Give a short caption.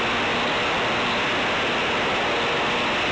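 RC model plane's motor and propeller running hard, heard from a camera mounted on the plane: a loud, steady drone mixed with rushing air, its pitch shifting slightly now and then as the throttle changes.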